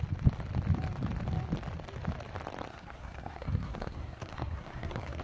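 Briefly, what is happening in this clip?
Steady rain falling.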